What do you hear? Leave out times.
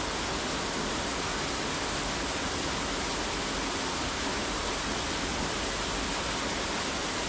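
A steady, even rushing noise that does not change, like flowing water.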